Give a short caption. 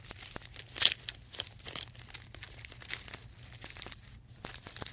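Irregular crackling, tearing and crunching noises with sharp clicks and a few louder snaps, played as the giraffe's sound.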